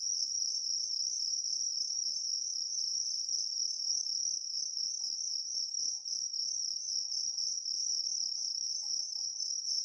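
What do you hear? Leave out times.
Fighting cricket singing at close range: a loud, unbroken high-pitched trill with a fast pulsing texture.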